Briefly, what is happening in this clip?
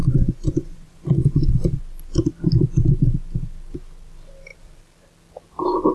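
Computer keyboard typing.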